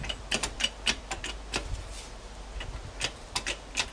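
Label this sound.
ratchet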